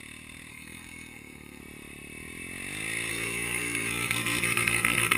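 Motorcycle engine running and growing steadily louder, its note rising about two and a half seconds in and then holding, before the sound cuts off abruptly at the end.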